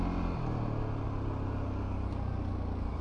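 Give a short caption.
CF Moto ATV single-cylinder engine running at low road speed.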